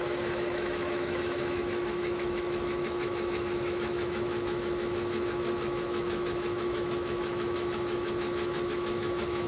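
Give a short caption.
Rikon 14-inch bandsaw running steadily while a mahogany blank is fed through its blade in an angled jig.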